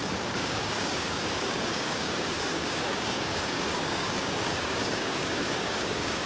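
Steady rushing of a shallow mountain stream cascading over boulders in a series of small waterfalls.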